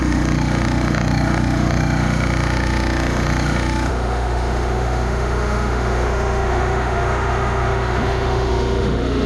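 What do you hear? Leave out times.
Harbor Freight gasoline inverter generator running steadily under load.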